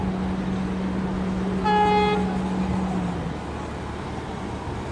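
Siemens electric multiple unit approaching, sounding one short horn toot about two seconds in. Under it runs a steady low hum that stops about three and a half seconds in.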